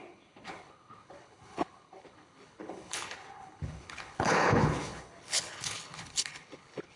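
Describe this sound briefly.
Plastic pressure-washer parts and high-pressure hose being handled: scattered clicks, knocks and rustles.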